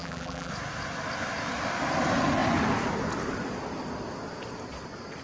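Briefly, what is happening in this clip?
A motor vehicle passing by.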